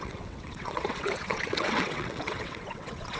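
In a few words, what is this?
water splashing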